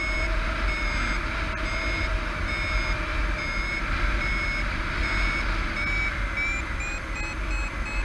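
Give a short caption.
Paragliding variometer beeping over loud wind rush on the microphone.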